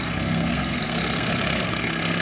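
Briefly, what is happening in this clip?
Small petrol engine running steadily at one constant speed.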